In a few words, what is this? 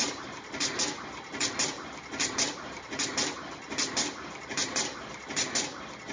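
crimping machine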